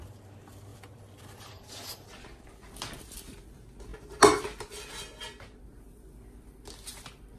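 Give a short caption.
Spatula scraping and tapping in a nonstick frying pan as grilled cheese sandwiches are lifted out and slid onto paper plates.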